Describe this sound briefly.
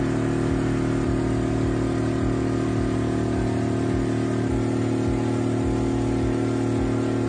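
Boat engine running at a steady, unchanging speed, a continuous low hum with a noisy rush above it.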